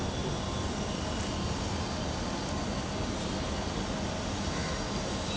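A steady, loud rumbling background noise with a low hum, cutting off suddenly near the end.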